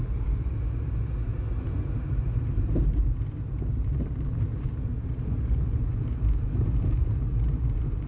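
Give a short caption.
Steady low rumble of a car on the move, heard from inside its cabin.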